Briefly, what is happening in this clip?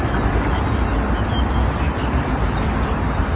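Steady low outdoor rumble.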